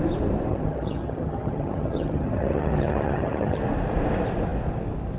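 A small bird chirping repeatedly, short high chirps falling in pitch about once a second, over a steady low background rumble.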